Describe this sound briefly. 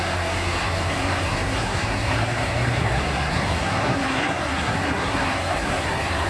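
Hyundai crawler excavator's diesel engine running steadily under load as it digs and swings, a loud, even, low drone.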